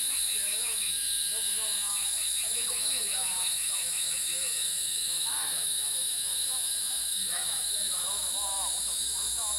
In the woods, Bird sounds, Cicada sounds
Zoom H2n MS+XY
18 May 2016, 05:47